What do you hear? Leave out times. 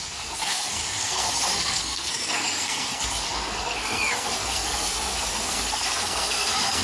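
Mine-train roller coaster running through a rock tunnel: a steady, loud roar of wheels on track and rushing air.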